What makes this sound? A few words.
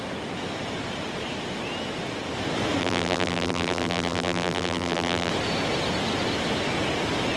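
waterfall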